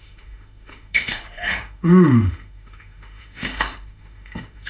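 Cutlery clinking and scraping on a plate while battered cod is being eaten, in short separate bursts, with a brief hummed 'mm' from the eater about two seconds in.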